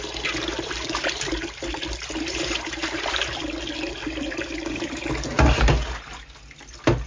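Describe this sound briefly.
Kitchen tap running into a black speckled cooking pot in a stainless steel sink while the pot is scrubbed out by hand with washing-up liquid.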